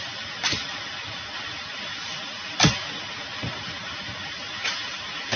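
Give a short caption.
Fortune-telling cards being handled: a few light taps and clicks.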